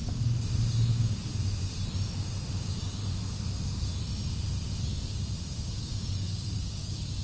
I stood outside with my tascam recorder late one night to get some of the ambience sounds. This is during the summer, so plenty of insects.